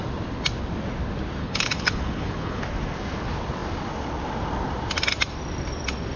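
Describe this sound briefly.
Wind rushing over the microphone and a steady rumble of riding a mountain bike.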